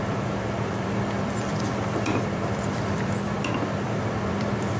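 A tap cutting threads into an antique Maytag engine's carburetor cap in a lathe chuck: faint high squeaks and two sharp clicks about a second and a half apart, over a steady low hum.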